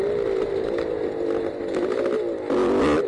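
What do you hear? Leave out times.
Gas Gas 250 dirt bike engine, heard from the rider's helmet, revving up and down continuously while riding a rough trail, with knocks and clatter from the bumps.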